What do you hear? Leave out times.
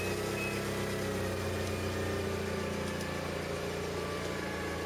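An engine running steadily at idle, a low, even hum.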